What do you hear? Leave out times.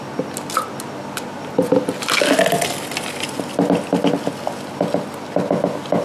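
Thick blended frappuccino being worked out of a Vitamix blender jar into a glass: a run of sharp knocks and clinks.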